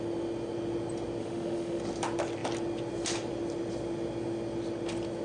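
Steady machine hum with one constant tone, with a few light metallic clicks from a small hand tool as a fan blade is fastened onto a small condenser fan motor, most of them bunched about two to three and a half seconds in.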